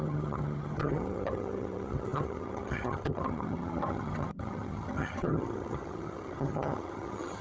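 Irregular knocks and clicks from handling parts around a heating distributor's pipes, over a steady low hum that stops near the end.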